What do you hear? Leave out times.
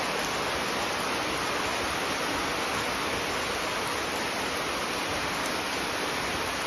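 Heavy rain falling steadily on garden foliage, brick paving and a pond: a dense, even hiss.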